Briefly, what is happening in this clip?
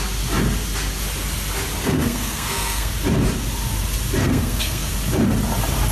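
LMS Princess Coronation Class Pacific steam locomotive 6233 Duchess of Sutherland starting away from a standstill. Open cylinder drain cocks hiss steadily.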